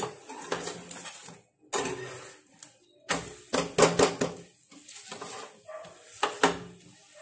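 Steel spatula scraping and clacking on a nonstick frying pan as a thin pancake is lifted, flipped and pressed down, with a cluster of sharp clacks about three seconds in.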